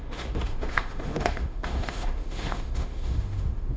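Paper banknotes rustling and crinkling as they are handled, a quick irregular run of short, crisp rustles.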